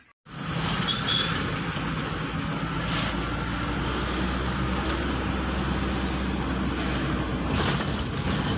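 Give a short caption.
Steady engine hum and road noise of a moving vehicle, heard from inside the cab.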